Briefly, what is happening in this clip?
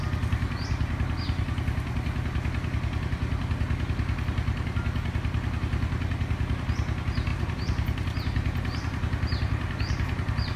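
A small engine running steadily with a low, even drone.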